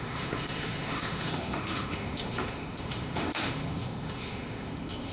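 Spoons and forks knocking against plates and bowls during a meal: scattered light clicks, with one louder clink about three and a half seconds in.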